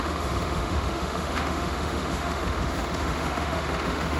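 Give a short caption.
Farm tractor's diesel engine idling steadily.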